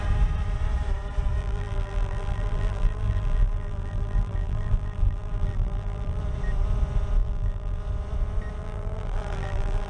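DJI Mavic 2 Zoom quadcopter in flight close by: its propellers make a steady multi-toned whine that dips slightly in pitch twice as it manoeuvres, with wind buffeting the microphone. A faint, regularly repeating beep runs through most of it: the drone's obstacle proximity alert.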